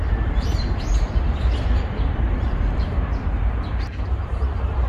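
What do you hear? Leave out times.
Birds calling in the trees.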